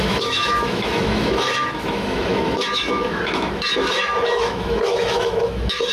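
Metal ladle stirring a thick masala in a large aluminium pot. It scrapes and knocks against the pot about once a second, and each stroke leaves the pot ringing.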